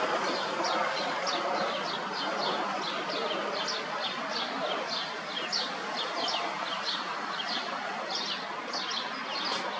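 Bombardier Challenger 650 business jet's twin turbofans running as it passes low overhead on approach with its gear down, a steady rush. Birds chirp over it, with short, high, falling chirps about three or four a second.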